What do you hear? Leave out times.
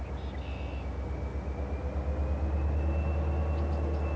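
EMD GP30 diesel locomotive's 16-cylinder two-stroke engine rumbling with an even low pulse, growing louder as it approaches. A faint, thin high-pitched tone runs over it.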